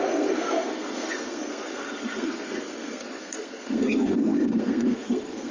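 Steady wash of surf on a breezy beach, with wind buffeting the microphone in a louder gust from about three and a half seconds in that lasts a second and a half.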